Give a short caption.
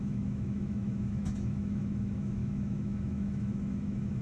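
Steady cabin drone of a Boeing 737-800 standing at the gate: a constant low hum over a rumble from the aircraft's air and power systems, unchanging throughout.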